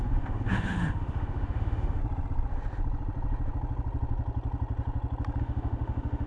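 Royal Enfield Himalayan's single-cylinder engine running at low revs with a steady, even beat.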